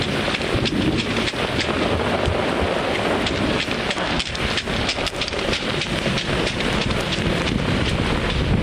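Heavy downpour: a dense, steady rain hiss with many sharp drop impacts close to the microphone, over a low rumble of wind on the microphone.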